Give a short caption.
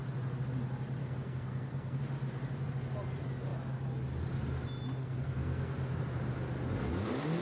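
Car engines running in slow street traffic, a steady low hum.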